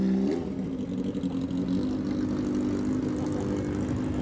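Kawasaki motorcycle's exhaust holding a strong note as it rides off, dropping away about half a second in. It gives way to a steady engine drone as a car rolls past.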